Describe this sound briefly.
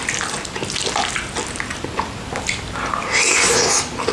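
Close-miked chewing and wet mouth smacking on soft, saucy seblak crackers, with a wooden spoon scooping and scraping against a stone mortar. The sound is an irregular run of short wet smacks and clicks.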